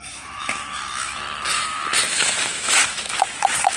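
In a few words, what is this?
bird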